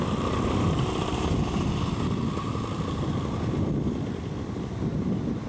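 Paramotor trike's engine and propeller running as the trike rolls past, the engine sound easing off a little as it moves away, with wind buffeting the microphone.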